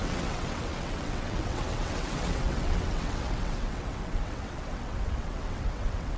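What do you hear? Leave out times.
Ocean surf breaking on a rocky shore.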